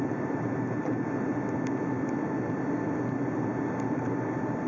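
Steady roar of engines and airflow inside the cabin of a Boeing 757-200 in flight, with a faint steady whine above it.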